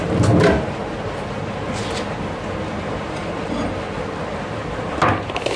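Microwave oven door unlatched and pulled open with a click about a second in. Near the end, a glass mug is set down on a granite countertop with a couple of knocks.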